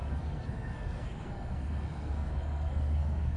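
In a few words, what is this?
background rumble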